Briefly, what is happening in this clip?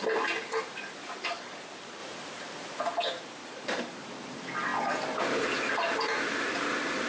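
Bosch dishwasher drain pump repeatedly starting and stopping, with water gurgling and sloshing in the sump in short bursts. The bursts come in three clusters.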